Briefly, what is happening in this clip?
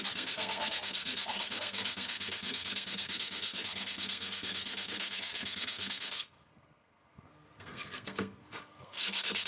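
Steel masonry trowel blade being sanded by hand with sandpaper to take off rust, with rapid back-and-forth rasping strokes.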